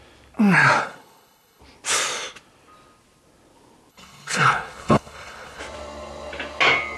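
A person's short breathy outbursts, heard three times with dead silence between: two are voiced and drop in pitch like heavy sighs or exhales, and one is a brief unvoiced puff of breath. Two sharp knocks come near the end.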